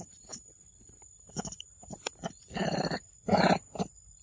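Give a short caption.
Macaque monkeys: scattered light clicks and taps of peanuts being handled on a stone block.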